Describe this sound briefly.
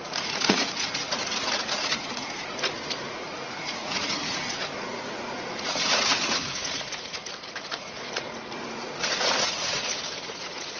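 Shark upright vacuum cleaner running with its brushroll over carpet thick with debris.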